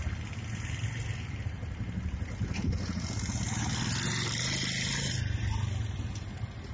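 Small motorcycle engine running at low speed as the bike rides slowly through a training course, drawing nearer. A louder rushing hiss rises over it for about a second near the middle, with a single knock shortly before.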